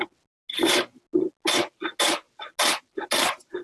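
Knife finely mincing red onion: a run of about a dozen quick, crisp chops, two to three a second and unevenly spaced.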